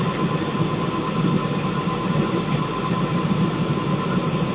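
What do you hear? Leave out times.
Laboratory fume hood extraction fan running: a steady low rushing hum with a thin, even tone above it.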